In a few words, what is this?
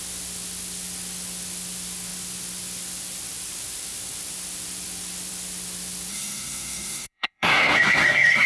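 recording hiss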